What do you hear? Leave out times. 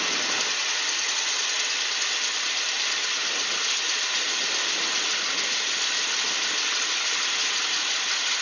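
Portable bandsaw mill running steadily, its band blade sawing through a log.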